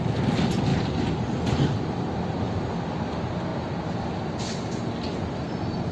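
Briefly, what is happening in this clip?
Inside a moving city bus: a steady low rumble of engine and road noise, with scattered rattles and clicks.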